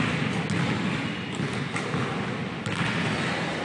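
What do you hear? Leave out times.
Basketballs bouncing on a hardwood gym floor and striking the rim and backboard during shooting, heard as sharp knocks at irregular intervals over a steady background noise.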